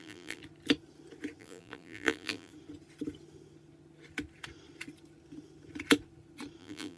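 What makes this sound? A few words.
carving knife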